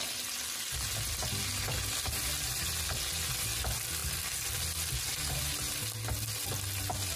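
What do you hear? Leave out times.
Chopped onions, bell peppers and cashews sizzling in hot oil in a wok, stirred with a wooden spatula, with scattered clicks and scrapes of the spatula against the pan.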